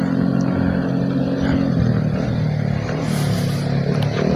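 An engine running steadily with a low hum, its pitch dropping a little about halfway through and rising again near the end.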